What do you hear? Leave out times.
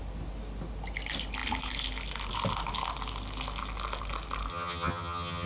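Brewed coffee poured from the glass lower bowl of a siphon coffee maker into a mug.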